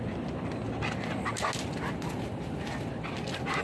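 A dog vocalizing: one short, loud sound about one and a half seconds in and a fainter one near the end, over a steady background hiss.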